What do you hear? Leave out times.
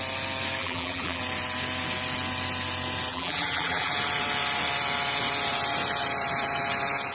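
Small DC motor running steadily with a whine, driving a belt-driven miniature water pump, with the pumped water splashing out of the outlet pipe. The tone shifts abruptly a few times.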